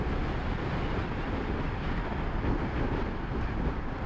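Yamaha MT-15's 155 cc single-cylinder engine running through its stock exhaust while riding, mixed with steady wind rush on the microphone.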